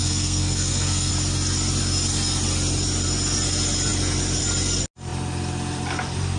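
Hitachi mini excavator's diesel engine running steadily with a low, even hum. The sound drops out for a split second about four and a half seconds in, and a faint click or two follows soon after.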